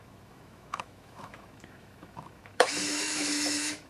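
RC model airliner's nose-gear retract unit cycling the nose wheel. There is a faint click about a second in, then near the end a sharp click and about a second of the retract mechanism running with a steady hum before it stops.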